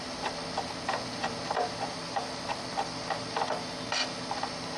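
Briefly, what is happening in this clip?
A screwdriver driving a screw into the cooling-fan mount.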